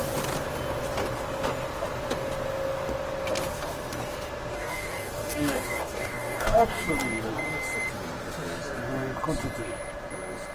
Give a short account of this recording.
The Academy of Design is a private tertiary institution offering bachelor degree awards in graphic design, fashion, advertising, photo-media, and visual arts. Consequently, it's an institution in which the 'visual' is most definitely privileged. The Academy is where I lecture in visual culture studies and art history, but I am also passionate about phonography. This year, World Listening Day was an opportunity for me to pay respects to the Academy's soundscape.